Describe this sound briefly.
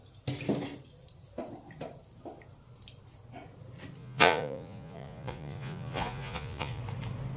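Wire-mesh skimmer clinking and scraping against a metal wok while fried chops are lifted out of the oil and tipped onto a plate. It is a scattered run of small clicks and knocks.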